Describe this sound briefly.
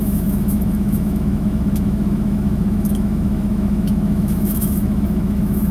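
Steady low hum of a running vehicle heard from inside the cabin, with scattered faint clicks and rustles over it.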